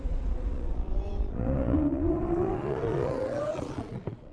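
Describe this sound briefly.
Twin-turbo Lamborghini Gallardo V10 under hard acceleration, its pitch climbing steadily through each gear, with a short break and a burst of noise at each shift: three pulls.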